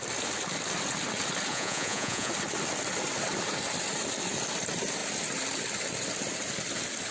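Artificial rock waterfall pouring into a pond: a steady rush of splashing water.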